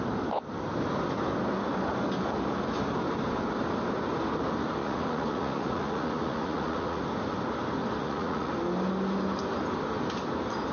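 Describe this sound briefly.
Fire trucks' diesel engines idling in an open firehouse bay, mixed with city street traffic.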